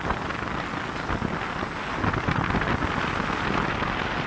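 Wind rushing over the microphone and road noise from a moving pickup truck, heard from its open bed. The rumble swells in uneven gusts.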